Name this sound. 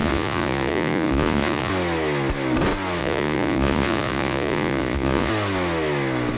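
motorcycle engine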